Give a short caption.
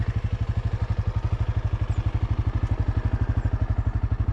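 Honda CB 250F Twister single-cylinder motorcycle engine running while being ridden.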